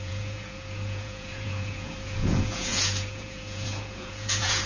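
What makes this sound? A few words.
hum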